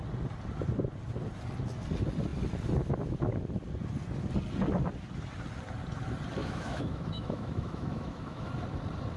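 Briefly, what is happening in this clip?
Wind buffeting the microphone outdoors: a low rumble that keeps rising and falling over wet-weather street ambience.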